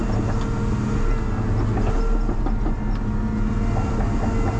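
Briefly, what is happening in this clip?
Cat 953C track loader's diesel engine running steadily at working revs.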